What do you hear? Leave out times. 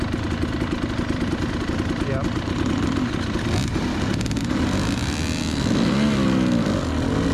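KTM two-stroke dirt bike engine running at idle, just after it has started.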